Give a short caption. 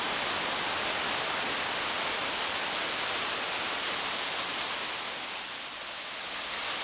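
Man-made waterfall cascading over large boulders.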